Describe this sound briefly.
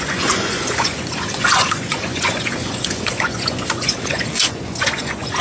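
Bathwater trickling and dripping in a bathtub.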